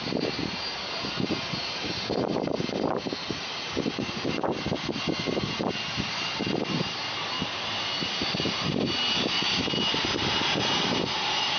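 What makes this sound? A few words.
jet engine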